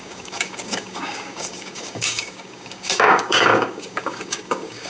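Clicks, small knocks and scrapes of a screwdriver and fingers working the metal snap connections and wiring on a plastic instrument-cluster circuit board, with the loudest clatter a little after three seconds in.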